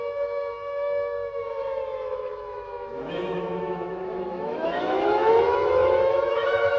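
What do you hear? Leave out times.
Air-raid siren wailing: its pitch rises and holds, sags slowly.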